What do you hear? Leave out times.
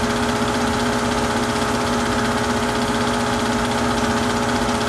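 Super 8 film projector running: a steady mechanical whir and hum with several fixed tones over a constant hiss.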